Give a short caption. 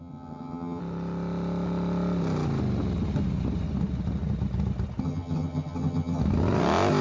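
Motorcycle engine running and revving. It fades in.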